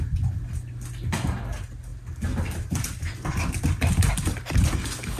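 Two F1b goldendoodle puppies playing rough: irregular scuffling, paw taps and claw clicks on a tile floor, with a few heavier thumps as they tumble, strongest near the end.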